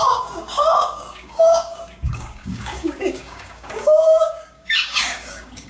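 Water sloshing and splashing in a bathtub of ice water as a person steps in and lowers himself down, with a louder splash about four and a half seconds in. Short cries break in between the splashes.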